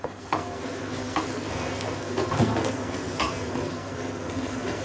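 Fried rice sizzling in a stainless steel wok while a wooden spatula stirs and scrapes through it, with a few sharp knocks of the spatula against the pan.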